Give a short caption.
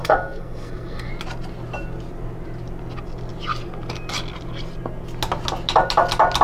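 Utensil clicking and scraping against a glass mixing bowl as cream cheese is scraped in from its foil wrapper.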